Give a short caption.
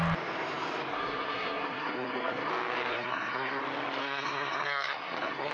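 Small hatchback touring race cars' engines held at high revs, loud and slowly climbing in pitch.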